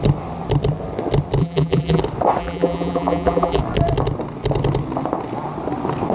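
Paintball markers firing in rapid strings of a few shots at a time, several strings in a row.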